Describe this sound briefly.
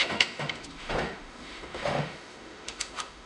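Handling noises from a milling machine motor's loose forward/reverse switch and its wiring being worked free: scuffs and rustling.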